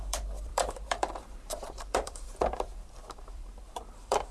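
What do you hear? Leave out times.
Display bezel of an ASUS UX303LA laptop being pried off by hand: a series of irregularly spaced sharp clicks and snaps as its retaining clips come loose.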